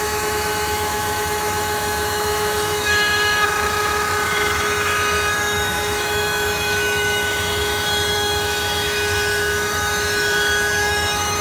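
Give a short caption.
Table-mounted router spinning a bullnose bit at full speed with a steady high whine.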